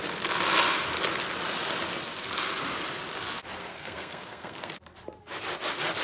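Iris Ohyama flushable hinoki-and-okara cat litter pellets poured from a plastic bag into a plastic litter tray in a steady grainy rush. About five seconds in the pouring stops, and the pellets rattle as the tray is shaken to level them.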